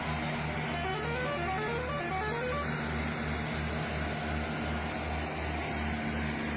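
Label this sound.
tractor engine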